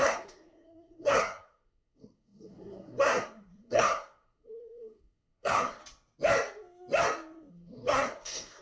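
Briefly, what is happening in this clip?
Brittany dog barking in sharp single barks, about a dozen, in bunches, at a cat outside the window, with drawn-out whining and growling between the barks.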